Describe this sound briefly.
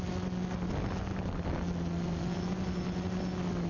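DJI Phantom quadcopter's motors and propellers buzzing steadily in flight, recorded on board by the GoPro carried on the drone, the pitch shifting up and down a little now and then, with wind rushing over the microphone.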